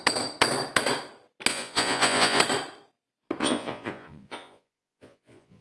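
A hammer striking a steel drift to knock the bearing out of a Honda power steering pump, about three sharp, ringing metal strikes a second for about three seconds. After a short pause come lighter metal clinks as the parts are handled.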